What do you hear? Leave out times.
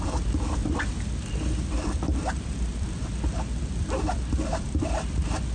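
Squeegee scraping ink across a stencil transfer on a t-shirt.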